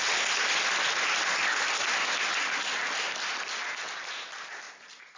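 Audience applauding, starting abruptly as the piano's last notes end, holding steady, then fading away in the last second or so.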